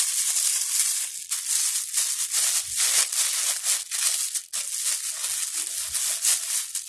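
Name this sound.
plastic bag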